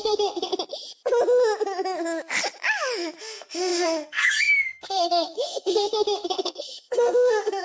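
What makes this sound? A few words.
child laughter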